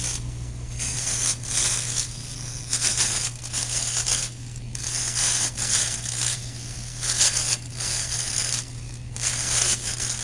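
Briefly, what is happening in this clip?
RC servos in a model airplane's fuselage buzzing in repeated short bursts as they swing the control surfaces back and forth, over a steady low hum.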